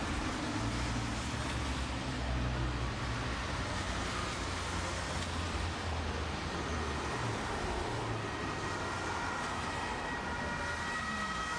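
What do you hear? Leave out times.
German police two-tone sirens (Martinshorn) alternating between a high and a low note, with a steady high tone over them.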